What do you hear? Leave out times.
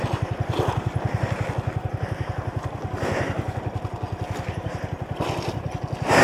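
Single-cylinder motorcycle engine running at low revs with an even, fast beat of firing pulses, as the bike works along a muddy off-road trail.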